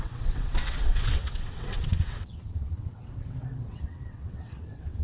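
A horse walking on a sand arena: soft, irregular hoofbeats over a steady low rumble, fainter in the second half.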